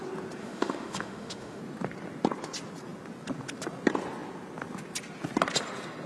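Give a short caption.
Tennis rally on an indoor hard court.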